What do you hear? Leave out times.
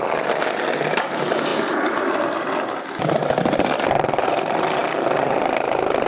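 Skateboard wheels rolling over tiled paving: a steady, loud rolling rumble with occasional faint clicks.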